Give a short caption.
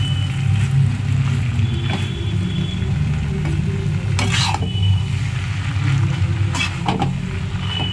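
Chowmein noodles sizzling as they are stirred and tossed in a coated frying pan with a metal slotted spatula.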